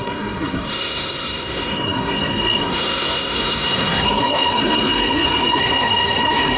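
High Capacity Metro Train, an electric suburban train, moving along the platform: after short stretches of hiss, a steady electric whine of several high tones sets in about three seconds in and holds over the hiss, with a short rising tone near four seconds.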